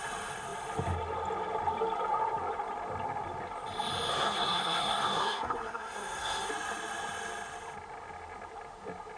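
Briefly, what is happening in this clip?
Scuba diver breathing through a regulator underwater.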